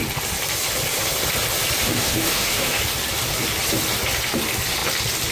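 Milk poured into a hot pan of flour roux, sizzling with a steady hiss as it is stirred in with a silicone spatula, with a few soft scrapes of the spatula.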